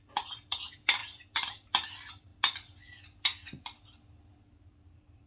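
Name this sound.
spoon and bowl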